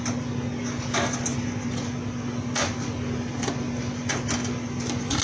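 A few light clicks and knocks as bati dough balls are set down on the metal wire rack of a stovetop bati oven, over a faint steady low hum.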